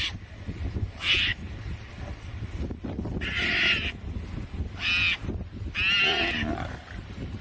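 Harsh, high-pitched defensive screeching from a mongoose under threat from young lions. There are about five calls of under a second each, at uneven gaps, the last ones longer and wavering in pitch.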